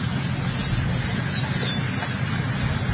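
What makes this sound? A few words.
insect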